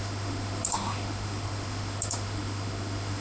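Button clicks of a computer pointing device selecting items in an installer screen: three quick double ticks (press and release), about a second and a half apart, over a steady low hum.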